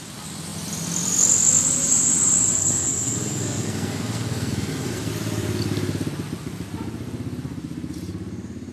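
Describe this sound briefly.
Motor vehicles passing close by on a street.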